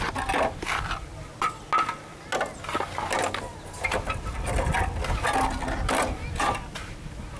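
Irregular clicks, knocks and short scrapes of hard material: hollow concrete blocks being handled and worked by hand, a few strokes with a brief ringing tone.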